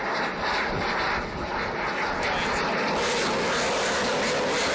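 Engine noise of a display airplane flying over the airfield, a steady rushing drone that grows fuller and a little louder about three seconds in.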